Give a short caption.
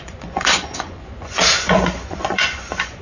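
Small kitchen knife cutting through thick pomelo rind, with rind slices and the knife knocking on a plastic plate, in a few short scraping and clattering bursts.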